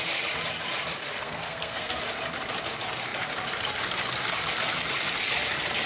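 Battery-powered plastic toy trains running on plastic track: a steady motor whir with the rattle of wheels and carriages over the track joints.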